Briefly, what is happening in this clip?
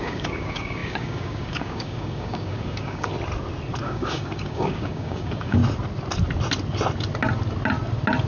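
Chopsticks and utensils clicking and clinking against plates during fast eating, with chewing. The clicks come irregularly, in small clusters.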